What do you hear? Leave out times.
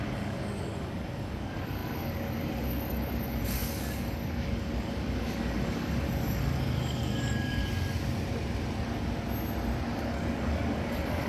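Heavy road traffic with London double-decker buses running close by.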